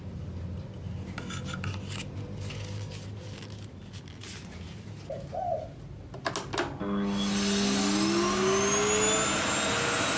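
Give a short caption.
Soft handling noises.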